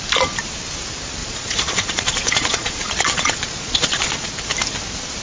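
Juvenile Eurasian blackbird in a shallow ceramic water dish: quick runs of faint small clicks and light splashes, with near silence around them.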